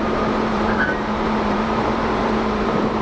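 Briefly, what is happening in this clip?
Tobu 10000 series electric train heard from inside motor car MoHa 15602: its traction motors and gears give a steady whine of several held tones over the rumble of wheels on rail, running at an even speed.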